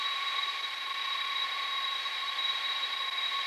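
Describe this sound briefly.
KC-10 Extender turbofan engines idling: a steady high whine of two held tones over an even hiss, with little low rumble.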